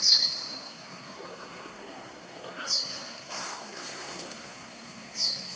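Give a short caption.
A bird chirping with short, high calls over a quiet outdoor background. Each call sweeps quickly down and settles into a brief held note.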